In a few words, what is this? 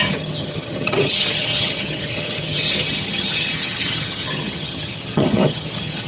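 frying batter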